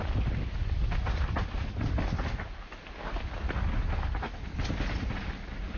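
Wind buffeting the microphone: a loud low rumble, with many scattered clicks and knocks. It dips briefly about two and a half seconds in.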